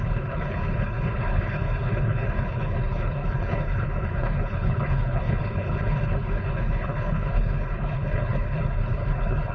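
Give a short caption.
Honda Pioneer 700-4 side-by-side's single-cylinder engine running at a steady speed under way, with a deep rumble underneath.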